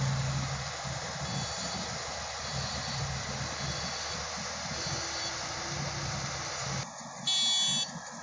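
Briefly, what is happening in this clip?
Combine harvester engine running steadily as it works the rice field.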